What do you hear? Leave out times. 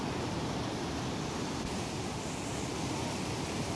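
White-water rapids of a fast mountain river rushing over boulders: a loud, steady wash of water noise.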